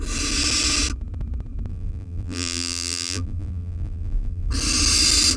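Barn owl nestlings giving their rasping, hissing 'snore' calls, the sound barn owl young make to beg for food. Three breathy hisses, each just under a second long, come about two seconds apart.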